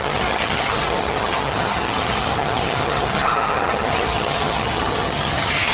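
Steady room noise with no speech, and one brief sharp sound a little before three and a half seconds in.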